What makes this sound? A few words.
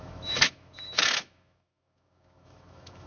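impact driver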